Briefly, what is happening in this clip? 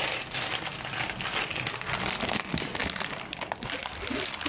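Crinkling of a plastic Shin Ramyun noodle packet being handled, a dense crackling that comes in a few sharp crinkles first.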